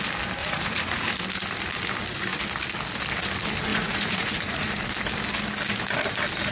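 Eggs frying in oil on a flat griddle (tawa), sizzling with a steady dense crackle.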